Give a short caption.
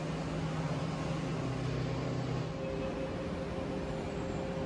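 Steady hum and drone of factory machinery, with several steady tones under an even noise. The mix changes abruptly a few times.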